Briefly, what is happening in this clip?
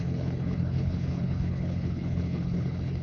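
Powertrac Euro 45 Plus tractor's three-cylinder diesel engine running steadily under load while driving a rotary tiller, slowly growing fainter.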